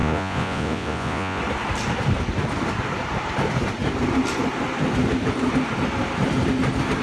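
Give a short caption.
H set (Oscar) double-deck electric train passing slowly.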